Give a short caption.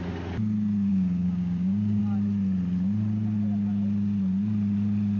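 Lamborghini Aventador's V12 idling, a steady low engine note with slight dips in pitch.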